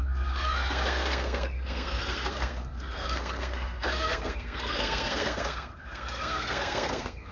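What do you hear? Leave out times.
Land Rover Defender-style RC crawler's small electric motor and gearbox whining in short stop-start bursts as it is driven, with its tyres on brick paving.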